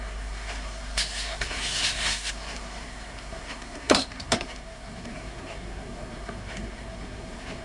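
Vintage record player's tonearm being handled by hand over a spinning LP: rustling and small knocks, then two sharp clicks about three and a half seconds in as the stylus is set down on the record. A steady low mains hum runs underneath.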